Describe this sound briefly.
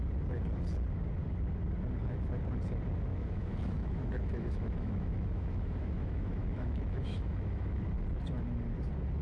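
Loud, steady low rumble of road and engine noise inside a moving car's cabin, with a man's voice talking under it.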